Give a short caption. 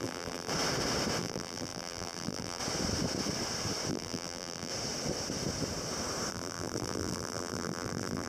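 Surf breaking and washing up the shore, with wind buffeting the microphone.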